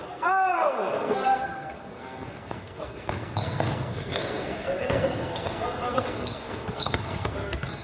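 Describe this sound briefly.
Court noise of an indoor ultimate frisbee game in an echoing sports hall: players' shouts and calls, with trainers squeaking and footsteps on the wooden floor.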